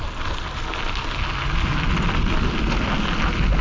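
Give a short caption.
Bicycle riding along a path.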